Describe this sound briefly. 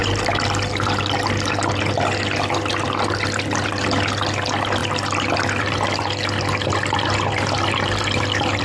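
Aquarium water trickling and bubbling steadily, as from the tank's filter or aeration, with a low steady hum underneath.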